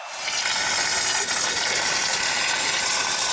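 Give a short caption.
CNC plasma cutter (Langmuir CrossFire Pro table) cutting steel sheet: a loud, steady hiss.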